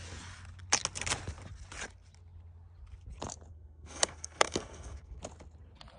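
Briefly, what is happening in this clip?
Several sharp, short crunches and scrapes at irregular intervals over a low steady rumble of wind on the microphone.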